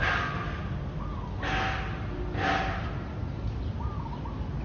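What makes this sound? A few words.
animal calls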